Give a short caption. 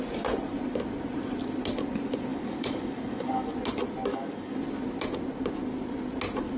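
Side cutters snipping the excess leads of freshly soldered components on a circuit board.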